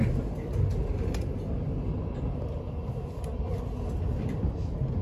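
Express train running at speed, heard from inside the passenger carriage: a steady low rumble with a few light clicks.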